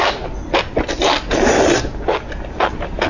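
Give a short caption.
Close-miked eating of enoki mushrooms in spicy broth: a steady stream of wet chewing and mouth clicks.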